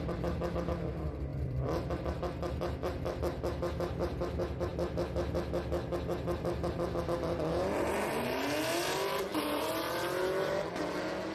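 Drag racing car's engine running at a lumpy, pulsing idle, then revving up about seven and a half seconds in: the pitch climbs, dips briefly, climbs again and holds.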